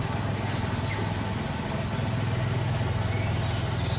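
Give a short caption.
Steady low rumble of an engine running, with a fast, even pulsing.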